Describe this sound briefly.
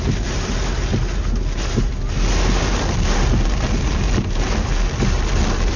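Heavy hurricane rain and wind pelting a moving car, heard from inside the cabin as a steady rush with a low rumble beneath. These are the rough conditions of a hurricane's eyewall.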